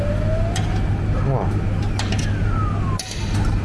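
Claw machine going through a grab: a thin tone rising slowly in pitch for about a second, a few clicks, then a tone sliding down in pitch and a clunk about three seconds in, over a steady low hum.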